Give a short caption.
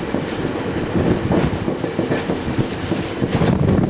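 Passenger train running on the track, heard from aboard: a steady rumble of wheels on rails with a few sharp clacks.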